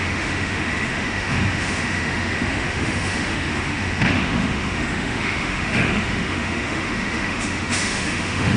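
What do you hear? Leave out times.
Factory noise of a multi-blade rip saw line for wood boards and MDF running: a steady mechanical hum from its motors and roller conveyors.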